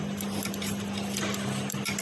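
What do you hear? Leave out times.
Scattered small metallic clicks and taps of a hand tool and bolt hardware being worked on an engine's intake manifold, over a steady low hum.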